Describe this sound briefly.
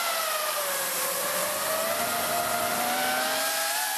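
FPV quadcopter's electric motors and propellers whining steadily, the pitch sagging and rising with the throttle.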